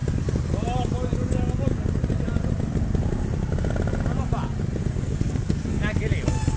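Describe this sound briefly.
Trials motorcycle engines running close by, idling with the throttle blipped now and then so the revs rise and fall.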